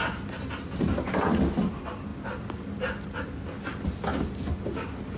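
Ceiling fan running with a steady low motor hum. About a second in comes a louder patch of irregular breathy noise, with scattered soft clicks across the rest.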